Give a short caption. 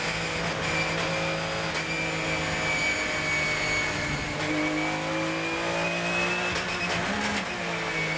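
Porsche 997 GT3 Cup's flat-six heard from inside the race car at high revs, the engine note rising and falling with the throttle.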